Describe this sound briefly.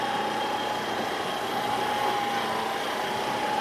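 A motor engine running steadily with a constant hum.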